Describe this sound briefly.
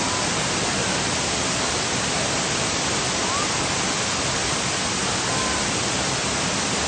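Waterfall plunging into its pool: a loud, steady rush of falling water with no let-up.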